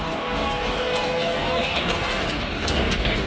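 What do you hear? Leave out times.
A motor running.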